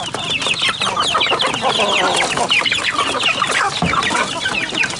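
Native chickens clucking, many short high falling calls overlapping from several birds. A single sharp knock about four seconds in.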